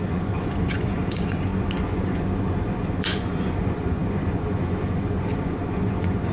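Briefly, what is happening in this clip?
A spoon scooping butter sauce and onions out of a glass bowl, with faint wet squishing and a few small clicks.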